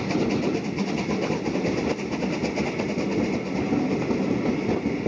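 Three-cylinder rebuilt Bulleid West Country steam locomotive working hard up a steep gradient, its exhaust beats mixed with steady carriage wheel and rail noise, heard from an open carriage window of the train it is hauling.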